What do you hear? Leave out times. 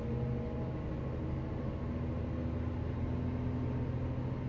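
Mercedes-Benz O405GN² articulated bus under way.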